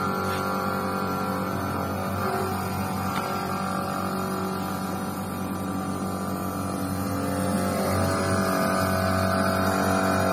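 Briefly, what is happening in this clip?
CNC milling machine (HKI 4025) running its program.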